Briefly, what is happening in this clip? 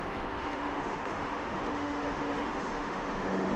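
Open-air river ambience.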